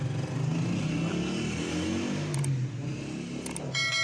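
A vehicle engine running, its pitch rising and falling. About four seconds in, a bell-like chime rings out and holds.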